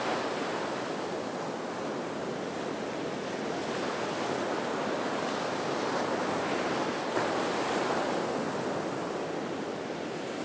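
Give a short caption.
Gulf of Mexico surf breaking and washing up on a sandy beach.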